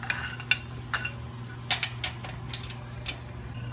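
Irregular metallic clicks and clinks of a wrench working on the bolts of a truck's front brake caliper, about ten in the span, over a steady low hum.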